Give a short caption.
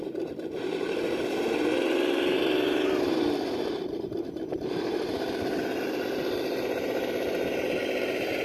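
Drivetrain of an Axial SCX10 radio-controlled scale crawler truck running, a steady pitched whine that rises and falls with the throttle as it climbs through dirt ruts.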